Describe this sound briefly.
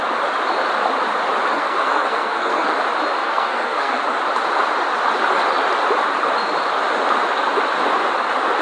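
Fast-flowing river rushing over broken white water: a steady, even wash of running water.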